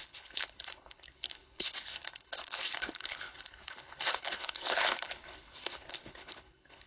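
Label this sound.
card pack wrapper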